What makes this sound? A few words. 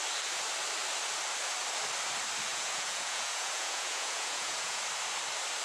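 ambient noise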